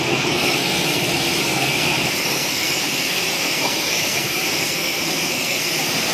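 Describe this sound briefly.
Small petrol engine running steadily, driving a mini coffee huller that strips the parchment husk from dried coffee beans.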